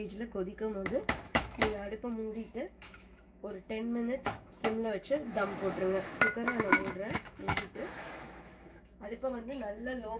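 Metal ladle stirring rice in an aluminium pressure cooker, clinking and knocking against the pot, then the cooker's lid being fitted on with a scraping rattle.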